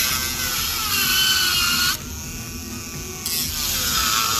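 Auriox cordless nail drill spinning a Yafex extra-coarse carbide barrel bit against an acrylic nail tip: a whining motor note that wavers in pitch as the bit grinds the acrylic. The sound drops away for about a second just past halfway, then picks up again.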